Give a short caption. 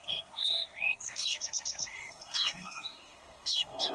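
Small birds chirping again and again, over kitchen sounds of a spatula scraping and tapping in a wok.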